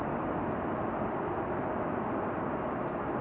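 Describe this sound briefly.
Steady cabin noise inside an Airbus A330 airliner in flight: an even, unbroken rush of engine and airflow noise.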